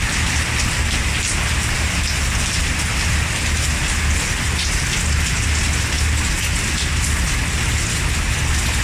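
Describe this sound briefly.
Steady rain falling, a constant hiss with individual drops ticking close by. A low rumble runs underneath.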